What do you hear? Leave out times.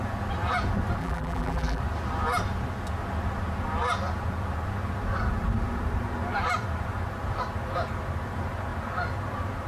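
Canada geese on the water honking.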